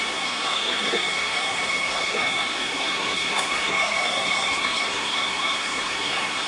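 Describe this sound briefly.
Fire engines and city traffic.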